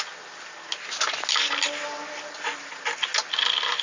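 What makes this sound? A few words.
hand tools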